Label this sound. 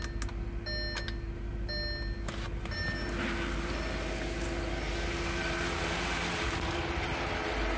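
car engine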